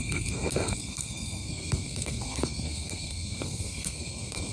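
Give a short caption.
Crickets and other night insects chirping steadily, with irregular sharp crackles and pops from split firewood burning in a fire pit.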